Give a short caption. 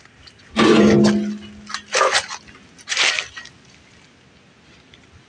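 Irregular crunching, rustling and knocking as a heavy mechanical warning siren is lifted and set back onto its mount, mixed with close handling noise from the hand holding the phone.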